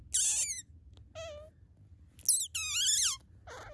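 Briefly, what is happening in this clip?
Newborn Asian small-clawed otter pup squeaking.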